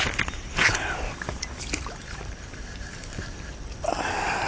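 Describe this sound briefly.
A bowfin being handled for release on the creek bank.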